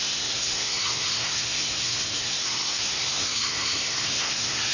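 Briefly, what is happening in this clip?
Shredded material pouring off a container loader's conveyor into a steel shipping container: a loud, steady, rain-like hiss of pieces landing, with a low machine hum that comes and goes.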